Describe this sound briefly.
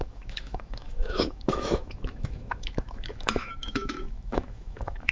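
Close-miked chewing and wet mouth sounds of someone eating braised beef bone marrow: irregular smacks and sharp clicks, over and over.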